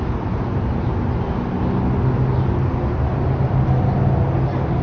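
Steady low hum of a running motor, with a few faint steady tones above it.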